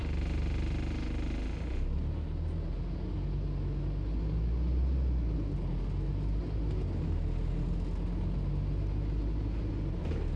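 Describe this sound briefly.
Scania N230UD double-decker bus's five-cylinder diesel engine and drivetrain heard from inside on the upper deck as the bus drives, a steady low drone whose note rises and falls with the throttle.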